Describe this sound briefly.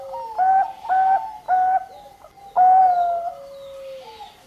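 Zebra dove (perkutut) singing.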